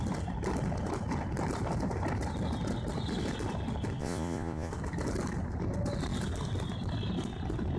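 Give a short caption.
Fireworks display at full barrage: many shell bursts and crackles going off so close together that they run into one continuous din.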